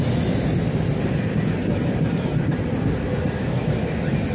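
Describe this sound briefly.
SEPTA Silverliner IV electric multiple-unit cars passing close by at speed.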